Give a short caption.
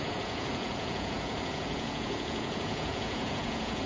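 Laser cutting machine running as its gantry head cuts glove shapes from quilted fabric: a steady, even machine noise with a low hum.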